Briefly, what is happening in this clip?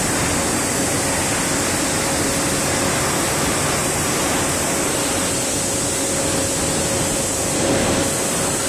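Woodtech MB 1400 R4 rotary brush sanding machine running: an even, unbroken rushing noise from its spinning sanding brushes and motors, with a high hiss and a faint steady hum.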